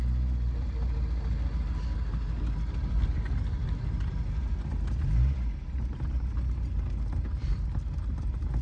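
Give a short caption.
Bond Bug three-wheeler's engine running and revving as the car is driven hard, its pitch rising and falling several times.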